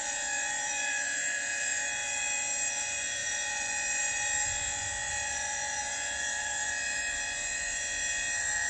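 Electric-hydraulic hoist pump of a Monroe dump body running with a steady whine of several held tones as the dump body is lowered.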